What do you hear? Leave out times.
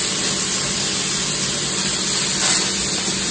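Steady hiss with a few brief crackles and rips of paper as tape is peeled from a yellow paper envelope and it is torn open.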